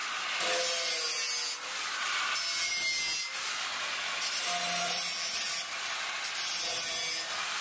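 Handheld angle grinder with its disc grinding along the edge of a sheet-metal box, a harsh continuous grinding noise that swells and eases about once a second as the disc is worked along the edge.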